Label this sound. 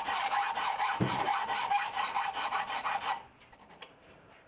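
file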